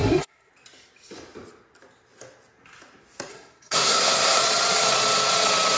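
Hammer A3-31 jointer-planer running loudly, cut off suddenly under half a second in. Then light handling sounds and a single knock as a Festool guide rail is laid on ash boards. About three and a half seconds in, a Festool Domino joiner starts and runs steadily with a steady whine for about three seconds before cutting off abruptly.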